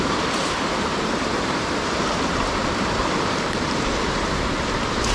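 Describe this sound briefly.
Steady rush of a mountain river flowing over a rocky bed, an even hiss with no breaks.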